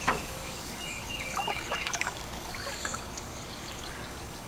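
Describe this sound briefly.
Outdoor river ambience: a steady hiss of moving water.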